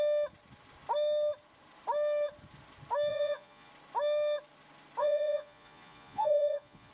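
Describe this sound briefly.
African wild dog giving its repeated 'hoo' contact call, the long-range call a separated dog uses to locate its pack.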